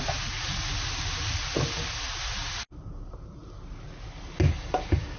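Oyster mushrooms sizzling as they are stir-fried in a nonstick frying pan, a steady hiss that cuts off abruptly about two and a half seconds in. Then it is quieter, with a few sharp knocks of a wooden spatula as the mushrooms are scraped out onto a plate.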